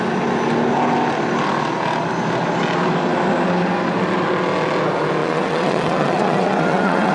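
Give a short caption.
Diesel engines of several racing semi trucks running hard on a dirt oval, several engine notes overlapping and shifting in pitch as the trucks accelerate and lift through the turns.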